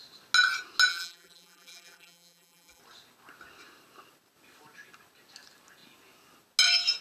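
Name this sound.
cutlery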